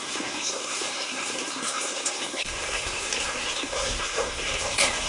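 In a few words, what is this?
rooster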